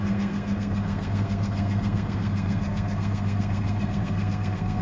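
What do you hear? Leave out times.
Samsung front-loading washing machine running its prewash spin with an unbalanced load.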